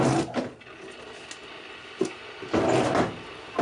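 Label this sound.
faucet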